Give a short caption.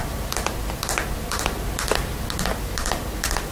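Fingernails tapping on the white plastic case of a Banila Co cushion compact held close to the microphone.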